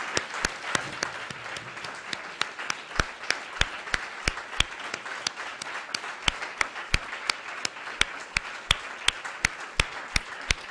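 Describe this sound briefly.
Audience applause, a dense steady clapping.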